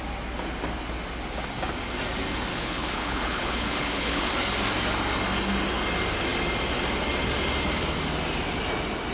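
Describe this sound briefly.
Iyo Railway Moha 2100 low-floor tram pulling away and passing close by on street track.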